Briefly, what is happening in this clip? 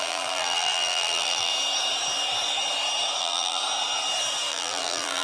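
Small corded electric air-mattress pump running steadily as a blower: a constant high whine over a rush of air.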